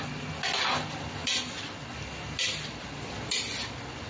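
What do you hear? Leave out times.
Spatula scraping and knocking against a metal wok while diced potatoes and carrots are stirred into frying pork. There are about a dozen sharp scrapes and clanks at uneven intervals over a low, steady frying sizzle.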